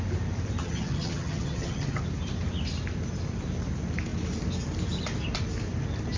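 Rain falling on leafy ground plants: a steady hiss with many scattered close drops ticking on the leaves, over a steady low rumble.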